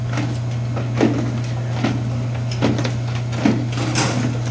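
A metal hallway locker being opened: knocks at a regular pace and a brief rattle about three and a half seconds in, over a steady low hum.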